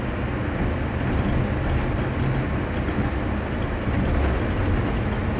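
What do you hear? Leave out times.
Bus engine and road noise heard inside the cabin, a steady drone while driving.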